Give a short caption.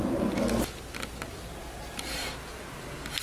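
Pool balls on a sinuca table: a few clicks and balls rolling on the cloth.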